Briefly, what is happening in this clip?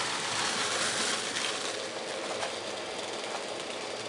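Dirt Devil stick vacuum running with its brush roll crunching and crackling as it sucks up small hard bits of debris from a rug, over the steady hum of the motor.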